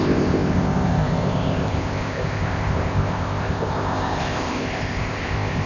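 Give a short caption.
City street traffic: steady road noise from cars passing on a multi-lane avenue.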